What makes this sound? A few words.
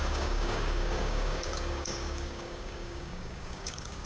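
candy wrapper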